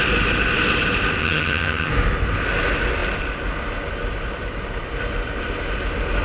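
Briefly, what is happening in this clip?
Airflow rushing over the camera microphone of a paraglider in flight.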